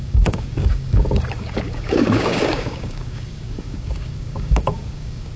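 Water splashing as a musky swirls at the surface beside the boat, a brief wash of noise near the middle. There are a few sharp knocks before and after it.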